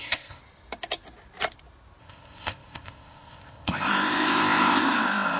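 A few scattered clicks and knocks, then about four seconds in a Numatic Henry vacuum cleaner's motor starts suddenly and runs loud and steady, its whine rising and then falling back. The motor runs perfectly.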